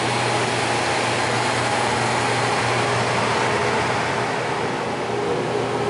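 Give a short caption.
Lennox atmospheric gas furnace running.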